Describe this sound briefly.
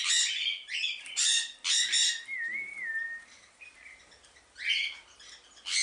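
Sun conures screeching.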